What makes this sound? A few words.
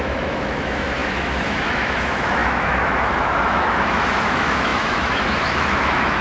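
vehicle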